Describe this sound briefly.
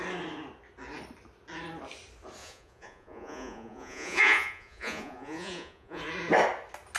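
Small dogs growling and barking.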